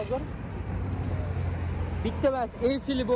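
A low, steady rumble of road traffic, between short stretches of a man talking.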